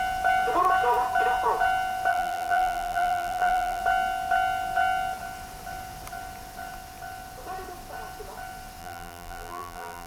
takasaki, at a railway crossing
at a railway crossing close to the main station, signals that announce the train arrival, closing of the gate, train passing, cars driving again
international city scapes - social ambiences and topographic field recordings
3 August 2010, ~13:00